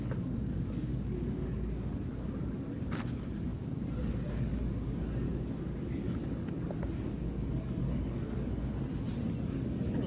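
Steady low rumble of supermarket background noise, with a single sharp click about three seconds in.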